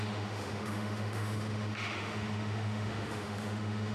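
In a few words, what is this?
table tennis ball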